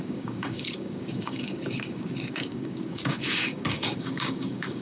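Small scissors snipping paper and sticker sheet in a few faint, scattered clicks, with a brief rustle of paper sliding a little past three seconds in.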